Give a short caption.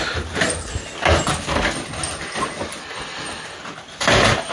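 Cardboard chocolate-egg packaging being pulled apart and handled: irregular rustles and crackles.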